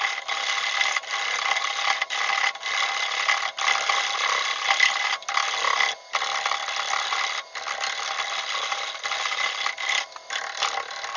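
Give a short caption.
Gouge cutting a spinning willow bowl blank on an Omega Stubby wood lathe: a steady scraping cut with small irregular ticks.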